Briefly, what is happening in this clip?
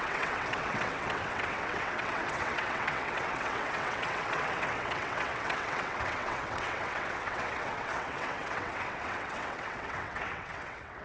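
Audience applauding.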